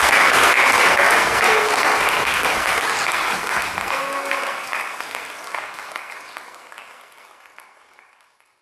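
Audience applauding, a dense patter of many hands clapping that fades away steadily to silence about eight seconds in.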